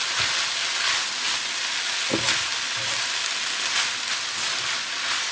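Stir-fried mie noodles sizzling steadily in a hot stone-coated wok, turned down to medium heat, as they are tossed with grill tongs, with a few soft knocks of the tongs in the pan.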